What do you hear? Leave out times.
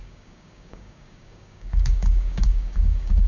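Keys tapped on a laptop keyboard as a short entry is typed.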